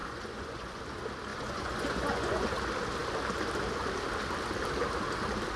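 Shallow spring-fed stream running steadily over rocks, a little louder from about two seconds in.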